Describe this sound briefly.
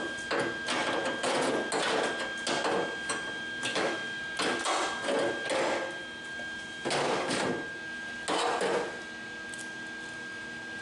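Welder laying a series of short tack welds along the edge of a steel car door skin.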